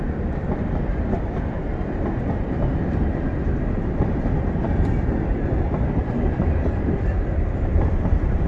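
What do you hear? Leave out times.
Freight wagons of a long freight train rolling past close by.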